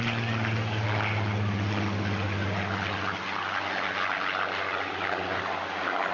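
A Supermarine Spitfire's Rolls-Royce V12 engine and propeller running at power on a low pass, then pulling up into a climb. The low drone drops slightly in pitch early on and fades about three and a half seconds in as the fighter climbs away.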